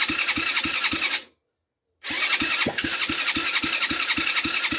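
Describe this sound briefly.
Small ATV engine cranked on its electric starter: a couple of short taps.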